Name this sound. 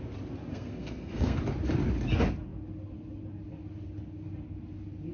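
train door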